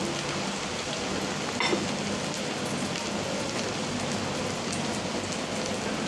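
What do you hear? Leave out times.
Egg omelette frying in oil in an aluminium wok: a steady hiss.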